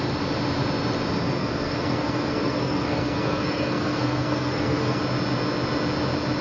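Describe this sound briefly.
Heller LFS 240 CNC plano milling machine running under power: a steady, loud machine hum with a few held tones that does not change.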